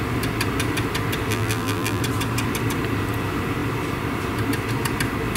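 Stiff stippling brush dabbed over and over onto a plastic model aircraft's wing, working weathering paint in. The faint light ticks come about five a second, pause for about a second midway, then resume.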